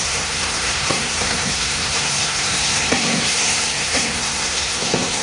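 Vegetables (aubergine, potato and gourd) sizzling in hot oil in a non-stick wok as they are sautéed with spices, the spatula clicking against the pan about once a second. The sizzle cuts off suddenly near the end.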